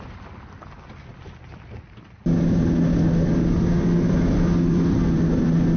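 A car towing a jet ski trailer rolls past on a gravel lane, a quiet low rumble. About two and a half seconds in it cuts sharply to a jet ski's engine running fast across open water, a loud, steady drone.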